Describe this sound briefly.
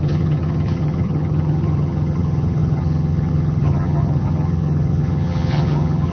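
An engine running steadily at idle, with a constant low drone.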